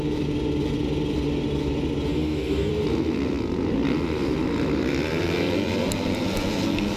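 Yamaha YZ250F four-stroke motocross bike and the surrounding field of bikes held at high revs behind the starting gate, then accelerating hard off the start about two and a half seconds in, the engine pitch rising and falling.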